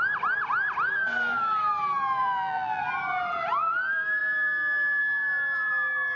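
Emergency-vehicle sirens sounding: a quick run of rising-and-falling whoops in the first second, then a long falling glide, then a rise to a high tone held for the last couple of seconds. A second, lower siren falls slowly underneath.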